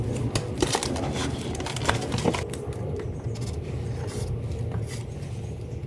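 Handling noise from a drywall panel and a blue plastic electrical box being set against the wall and traced around: scattered light knocks and scrapes, busiest in the first few seconds, over a steady low hum.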